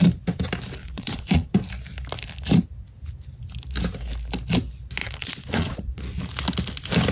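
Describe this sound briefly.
Store-bought Elmer's slime being squeezed, stretched and poked by hand, making irregular sticky crackles, clicks and small pops.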